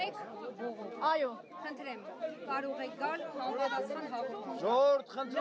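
Speech only: several people talking over one another at close range in a crowd.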